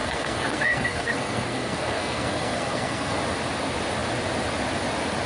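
Steady rushing of river water over rocks, with a few short high chirps about half a second in.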